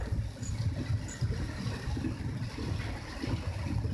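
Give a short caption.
Heavy typhoon rain pelting a moving car's roof and windshield, heard from inside the car over a steady low rumble of engine and road noise, with the windshield wipers sweeping.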